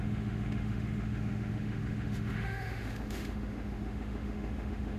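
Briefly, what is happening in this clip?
Ford 5.4L Triton V8 idling steadily at about 1,000 rpm after a cold start, with the knocking noise the owner is trying to diagnose and wonders may be rod knock.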